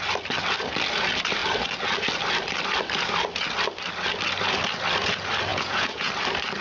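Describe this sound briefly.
Wooden spoon beating thick cake batter in a metal bowl: a fast run of scraping, slapping and knocking against the bowl.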